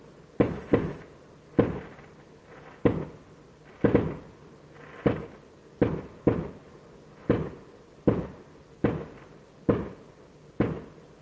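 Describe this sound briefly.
Loud fireworks going off in a long barrage.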